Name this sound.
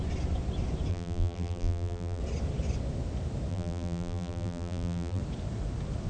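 outdoor ambience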